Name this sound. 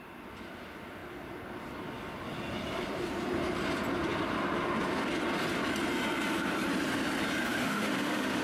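electric train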